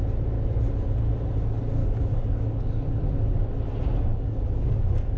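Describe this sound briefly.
Steady engine and road rumble heard inside the cab of a Fiat Ducato van as it drives along a road.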